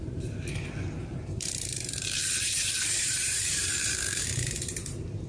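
Spinning fishing reel cranked by hand: its gears and rotor run with a fast, fine clicking that starts about one and a half seconds in and lasts about four seconds.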